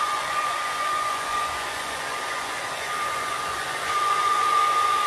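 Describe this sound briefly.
Handheld hair dryer running steadily, drying a wet dog's coat after a bath: a rush of air with a steady high whine.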